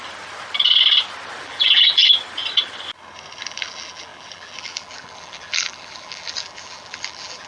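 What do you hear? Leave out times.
Rainbow lorikeet calling.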